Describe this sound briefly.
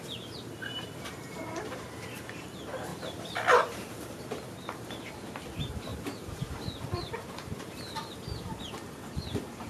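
A flock of Noiler and local-breed hens clucking while they drink.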